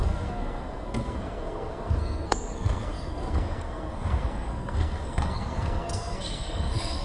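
Indoor basketball game: the ball bouncing and players' feet thudding on the hardwood court, with short high sneaker squeaks, mostly in the second half, and scattered voices in the echoing gym.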